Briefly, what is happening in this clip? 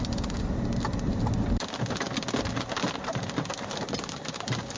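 Hail and rain striking a moving vehicle.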